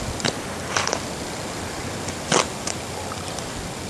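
A handful of short, sharp clicks and taps at irregular spacing over a faint steady hiss, the loudest about two and a half seconds in.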